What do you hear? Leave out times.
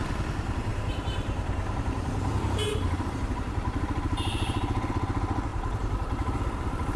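Royal Enfield Himalayan's single-cylinder engine running steadily as the motorcycle rides through city traffic, heard from the rider's seat.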